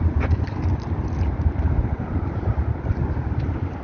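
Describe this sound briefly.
Road traffic passing on a nearby multi-lane road: steady engine and tyre noise.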